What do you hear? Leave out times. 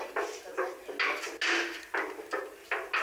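Banana-peel charcoal being tipped and scraped off an iron sheet into a bucket: a run of irregular scrapes and knocks as the sheet is tapped and brushed clean.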